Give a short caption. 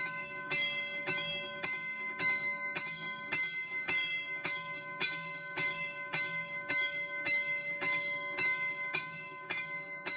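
1950s Western Railroad Supply Company motorized mechanical railroad crossing bell, running on 115 V AC.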